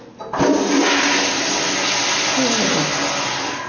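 Tank toilet flushed: a click of the handle about half a second in, then a loud rush of water for about three seconds that begins to fade near the end.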